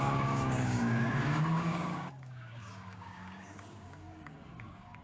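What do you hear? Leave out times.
Drift cars' engines revving hard while the rear tyres squeal and slide.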